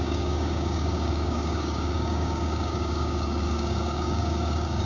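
Caterpillar Challenger 95E tracked tractor's diesel engine running steadily under load as it pulls a four-furrow plough through the ground.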